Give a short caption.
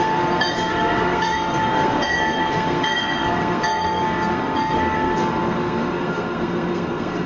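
Amtrak AEM-7 electric locomotive train at the platform.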